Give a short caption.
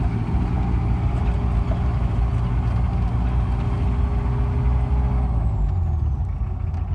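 Jeep engine running steadily under load as it climbs a rough dirt track.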